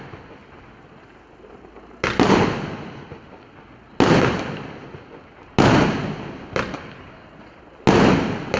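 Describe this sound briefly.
A 25-shot, 1.2-inch-calibre fireworks cake (Russkaya Pirotekhnika RS8180) firing in sequence.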